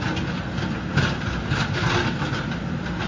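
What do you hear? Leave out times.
JCB 3DX backhoe loaders' diesel engines running steadily under load while the bucket works at a concrete culvert slab, with sharp clanks of concrete and rubble.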